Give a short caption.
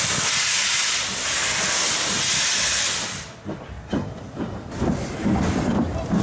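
Ivatt Class 2 2-6-2 tank locomotive moving off at low speed, steam hissing loudly and steadily from its open cylinder drain cocks.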